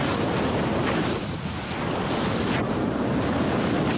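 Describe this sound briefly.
Wind rushing hard over the camera's microphone during a downhill ski run into a strong headwind, mixed with the skis sliding on snow. It is loud and steady, with a few brief dips.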